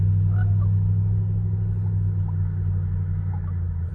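Car engine idling, heard from inside the cabin as a steady low hum that drops in level near the end. A few faint crow or raven calls sound over it.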